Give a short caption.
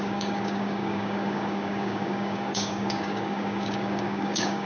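Kitchen scissors snipping through a raw prawn's shell, with scattered sharp clicks and light metal clinks at irregular moments, over a steady background hum.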